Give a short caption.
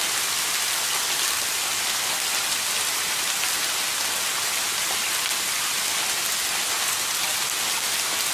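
Recorded rain ambience: a steady, even hiss of rain falling on a surface.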